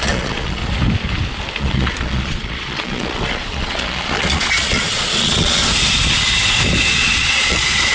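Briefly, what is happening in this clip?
Mountain bike riding down a dirt singletrack: knobby tyres rolling over the dirt and the bike rattling and clattering over bumps, with rushing wind on the microphone.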